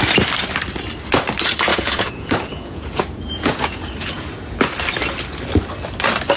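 Hand tools striking and breaking up rubble and earth: a dozen or so irregular sharp knocks and clinks, spaced roughly half a second to a second apart.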